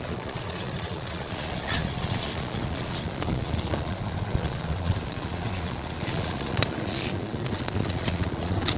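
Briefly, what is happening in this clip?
Small wood cooking fire crackling under a steady low rumble of wind on the microphone.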